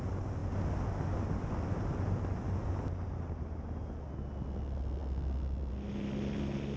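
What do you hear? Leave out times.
RC model DHC-2 Turbo Beaver's motor and propeller running in flight under heavy wind rush on the microphone.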